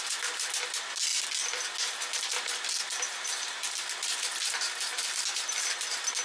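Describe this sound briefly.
A few sharp glass clinks.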